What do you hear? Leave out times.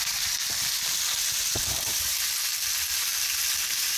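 Chopped summer squash pieces going into hot oil and fried onions in a metal pot: a loud sizzle that starts suddenly and keeps on steadily as the vegetables are stirred with a metal slotted spoon.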